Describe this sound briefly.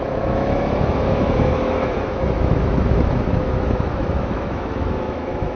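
BMW G 650 GS Sertao's single-cylinder engine running under a rider on the road.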